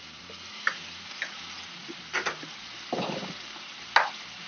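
Ground beef sizzling steadily as it browns in a frying pan, with a few sharp clicks and knocks from the utensils against the pan, the loudest about four seconds in.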